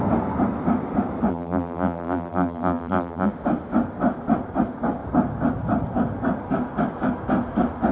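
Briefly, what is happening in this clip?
Southern Railway S15 class steam locomotive No. 847 working towards the listener, its exhaust beating in a fast, even rhythm over a steady hiss of steam.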